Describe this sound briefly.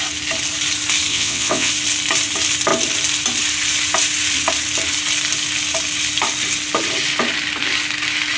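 Chopped onions, green chillies, curry leaves and ginger-garlic paste sizzling in hot oil in a non-stick pan, with scattered clicks and scrapes from a wooden spatula stirring them. A steady low hum runs underneath.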